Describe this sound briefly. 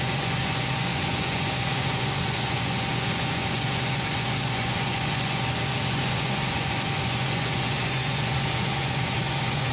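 Piper Saratoga's six-cylinder piston engine and propeller running steadily in cruise flight, heard inside the cabin as a loud drone with a hiss of airflow.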